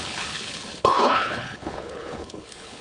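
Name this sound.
skillet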